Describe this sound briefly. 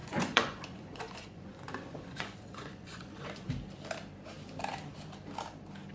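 Scissors snipping through thin cardboard in short, irregular cuts.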